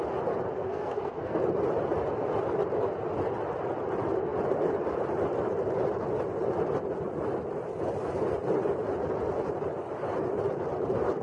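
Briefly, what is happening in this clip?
Steady rushing noise of wind over the microphone and the hiss of sliding fast down a groomed snow piste.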